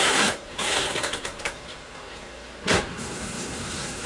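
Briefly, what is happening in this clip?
Knocks and clicks from a top-loading washing machine being loaded and set.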